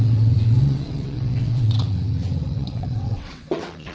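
A steady low engine hum, like a motor vehicle running nearby, that cuts off about three and a half seconds in, followed by a couple of light clicks.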